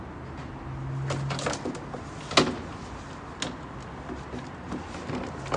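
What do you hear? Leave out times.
Clicks and knocks of a plastic pet carrier with a wire-grille door being handled.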